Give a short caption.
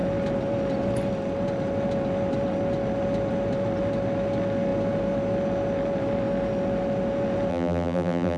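Caterpillar 140G motor grader's diesel engine running at a steady load as the grader travels along a sealed road, heard from inside the cab. A steady high whine runs over the engine rumble.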